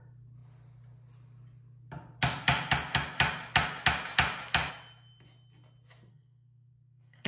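Small hammer tapping a punch to drive a stuck, rusted pin out of a Spanish M1916 Mauser rifle part: a run of about ten sharp taps at roughly four a second, then a few lighter knocks near the end. A steady low hum runs underneath.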